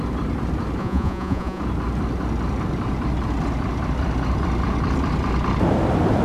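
Tanker truck's engine running steadily, a low rumble with a faint steady whine. The whine stops near the end, when the rush of floodwater comes to the fore.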